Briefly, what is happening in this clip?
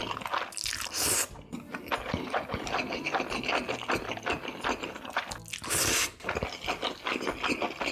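Close-miked eating of cold spicy mixed noodles with raw beef tartare: steady wet chewing, with a few short loud slurps.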